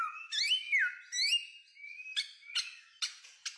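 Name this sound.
bird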